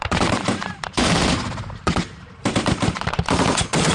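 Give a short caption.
Loud automatic machine-gun fire: several long bursts of rapid shots with short gaps between them, and scattered single shots in the gaps.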